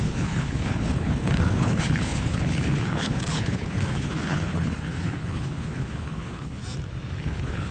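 Many motocross bike engines running hard together in a racing pack, a loud dense drone.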